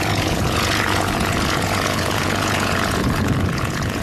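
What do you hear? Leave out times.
P-51D Mustang's Packard Merlin V-12 engine running steadily at idle, the four-blade propeller turning.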